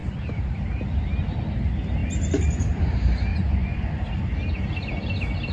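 Birds chirping faintly: short chirps repeated about every half second over a low steady outdoor rumble, with a single light click about two and a half seconds in.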